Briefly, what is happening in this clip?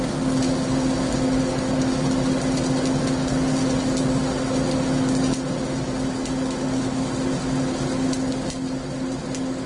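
Flux-cored arc welding with CO2 shielding gas on a vertical (3G) joint.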